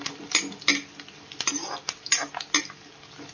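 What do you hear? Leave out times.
A metal ladle scraping and clinking against a metal kadhai while onions, garlic and dried red chillies are stirred and fried in hot mustard oil, with the oil sizzling.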